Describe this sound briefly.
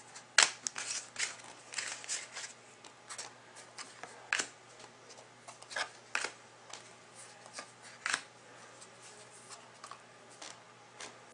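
A stack of trading cards handled and flipped one by one: faint, irregular clicks and snaps as stiff cards, some clear acetate, slide over each other and are moved to the back of the stack.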